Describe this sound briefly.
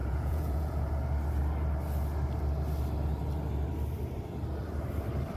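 Combine harvesters running in a rice field: a steady, loud, low engine drone.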